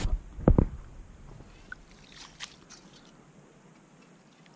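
Camera being handled, with two heavy knocks and rubbing on the microphone in the first second. Faint scattered clicks follow.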